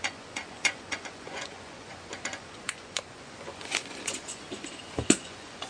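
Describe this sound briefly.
Irregular light clicks and taps of metal being handled: the brass fount of a kerosene lantern and a long steel bolt knocking against fingers and metal. The clicks come close together.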